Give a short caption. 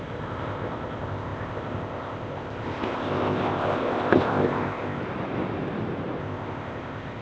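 Small waves breaking and washing up onto a sandy beach.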